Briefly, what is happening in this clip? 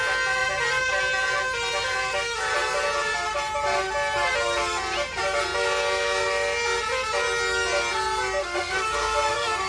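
Bus basuri telolet horn, a multi-trumpet roof-mounted air horn, playing a tune of shifting horn tones without a break.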